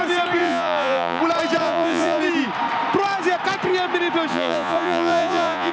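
A man's voice shouting excitedly without pause, pitch rising and falling in quick calls: a commentator's call of a goal.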